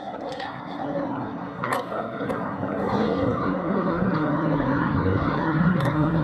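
A motor vehicle's engine running, swelling in loudness from about one and a half seconds in and dropping off near the end. Small wet clicks and smacks from eating by hand, fingers picking at food and being licked, sound through it.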